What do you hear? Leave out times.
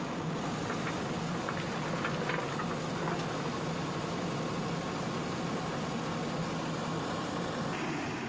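JCB 3DX backhoe loader's diesel engine running steadily while the backhoe arm works.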